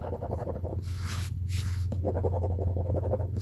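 Scratch-off lottery ticket having its coating scraped off with quick, rapid strokes, in two spells of about a second each.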